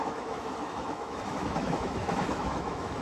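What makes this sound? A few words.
train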